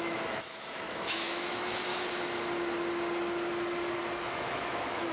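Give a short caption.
A Mack front-loader garbage truck's diesel engine pulling hard, heard from inside the cab.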